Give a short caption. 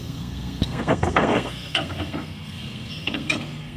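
Metal hand tools clinking and knocking against an old wheel loader's engine as it is taken apart: scattered sharp knocks.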